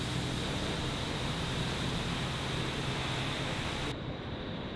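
Loud steady rushing noise with no distinct tone. The high hiss drops away abruptly about four seconds in, leaving a duller rush.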